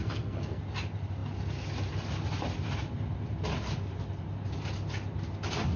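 Large plastic soda bottles being handled and set down in a stack: separate dull knocks and plastic clatter every second or two, the loudest right at the start and about five and a half seconds in, over a steady low hum.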